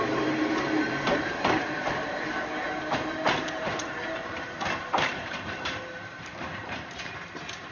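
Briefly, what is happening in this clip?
Meitetsu Mo 750-class electric railcar passing close and pulling away.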